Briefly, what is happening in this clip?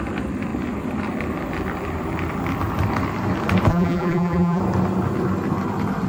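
Bachmann 00 gauge Class 47 model diesel locomotive running on DC: a steady motor hum and wheel noise on the rails with light clicks.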